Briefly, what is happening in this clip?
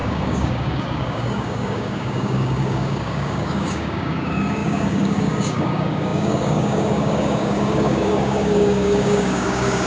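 Steady low rumble of a motor vehicle engine running, with a few sharp clicks now and then.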